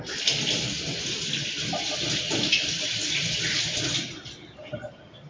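Kitchen sink tap running steadily for about four seconds and then shut off, with a sharp knock just before the water starts.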